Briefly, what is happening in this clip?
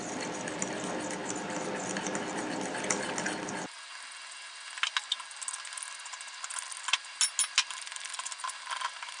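Metal fork clinking and scraping against a glass bowl while flour and water are stirred into dough.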